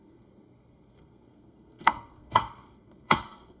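Kitchen knife chopping pineapple on a wooden cutting board: three sharp chops in the second half, the last the loudest.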